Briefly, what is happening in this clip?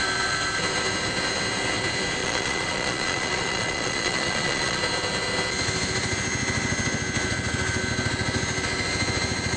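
Helicopter heard from inside the cabin in flight: a steady turbine whine over the fast thrum of the rotor. The mix of tones shifts abruptly a few times.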